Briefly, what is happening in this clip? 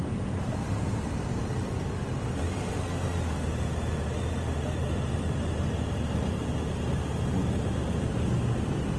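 Honda CBR600F sports bike's inline-four engine running at low speed among other motorcycles, picked up through a helmet microphone.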